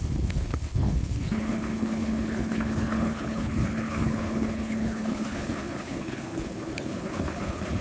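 Boat outboard motor running at a distance, a steady hum that rises in pitch about halfway through, with wind rumbling on the camcorder microphone.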